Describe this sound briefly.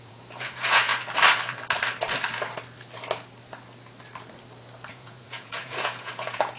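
A cocker spaniel crunching and chewing dry food from a plastic tub, in bursts of crackling bites separated by short pauses.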